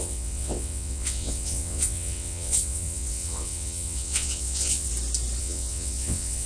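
Whole spices (cinnamon, cardamom, cloves) frying in hot oil in a karahi, sizzling faintly with scattered small crackles and pops. One sharper pop comes a little before the middle. This is the tempering stage, as the whole spices start to fry in the oil.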